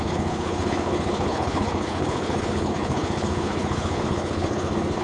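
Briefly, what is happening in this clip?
Small engine of a Terramite compact backhoe running steadily while its hydraulic controls are worked to raise and lower the bucket.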